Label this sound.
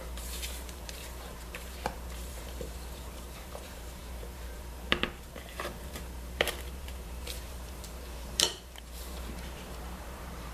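stand mixer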